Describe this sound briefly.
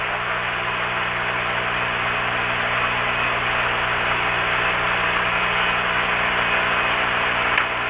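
Steady hiss of an open radio voice channel on the Apollo 8 air-to-ground link.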